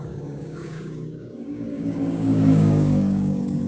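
A motor vehicle engine running with changing pitch, growing louder to a peak about two and a half seconds in and then easing off.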